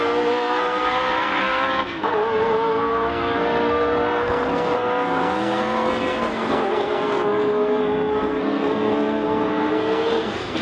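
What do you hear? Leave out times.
Racing car engine at full throttle, its note climbing in pitch and dropping back several times as it shifts up through the gears.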